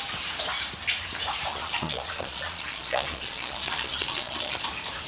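Steady running, splashing water, with short chirps from small cage birds scattered through it.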